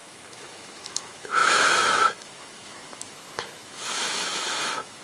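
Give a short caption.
Pet hedgehog giving three breathy huffs.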